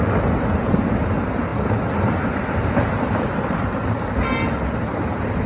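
Landslide, with rock and debris pouring down a cliff face in a steady low rumble. A short horn-like tone sounds briefly about four seconds in.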